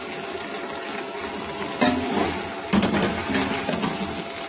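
A spoon stirring methi and meat in a large aluminium cooking pot over a faint sizzle, knocking against the pot three times in the second half, each knock ringing briefly.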